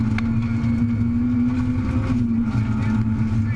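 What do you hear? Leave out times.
Rally car engine heard from inside the cabin, running hard at a fairly steady pitch with small rises and dips. Tyre and gravel noise runs under it.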